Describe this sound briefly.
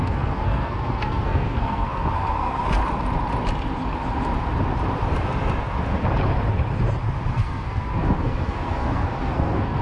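City street noise heard from a moving bicycle: a steady low rumble with road traffic going by. A faint, steady high whine runs underneath.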